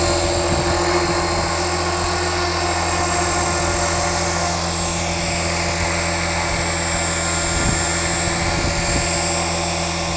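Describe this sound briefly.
Electric Rave 450 RC helicopter hovering: a steady low buzz from the rotor blades, with a high motor-and-gear whine that rises and falls a little as the throttle and position change.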